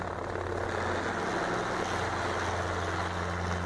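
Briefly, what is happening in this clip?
Robinson R22 Beta II helicopter approaching and coming in to hover, its two-blade rotor and four-cylinder piston engine growing steadily louder.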